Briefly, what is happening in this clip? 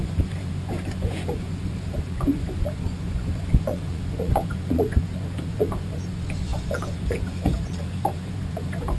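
Sounds of a small fishing boat on the water.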